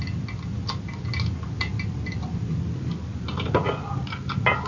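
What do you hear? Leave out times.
Irregular light clicks and taps of the plastic housing, bracket and screws of a horn-speaker driver unit being handled and taken apart by hand, over a low steady hum.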